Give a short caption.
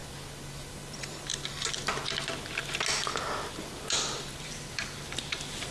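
Irregular light clicks and taps of small parts being handled on an old circular saw's motor as its carbon brushes are worked back into place by hand.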